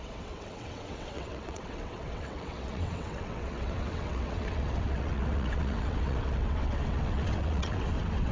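Shallow stream water running over stones, under a low rumble that builds steadily louder; one sharp click about seven and a half seconds in.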